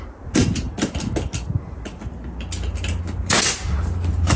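Pneumatic nail gun firing nails into the door frame: one sharp shot about half a second in, then a louder pair of shots close together about three and a half seconds in, with small clicks and taps between.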